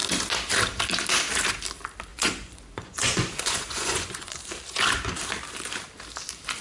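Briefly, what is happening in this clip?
Slime full of small foam beads being stretched, folded and squeezed by hand, giving repeated bursts of crackling and popping.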